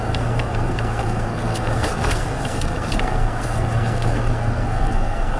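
2016 Toyota Tacoma pickup crawling slowly along a rocky dirt track, heard from inside the cab: a steady low engine hum with the tyres rolling over dirt and stones, and scattered small clicks and crackles.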